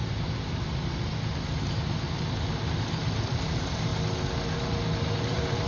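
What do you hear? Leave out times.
Vintage tractor engines on a run driving past one after another. A grey Ferguson-type tractor's engine, with a car following, grows louder as it approaches and passes.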